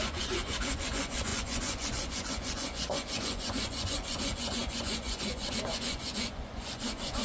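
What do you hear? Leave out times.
Hand saw cutting through wood in steady, even back-and-forth strokes.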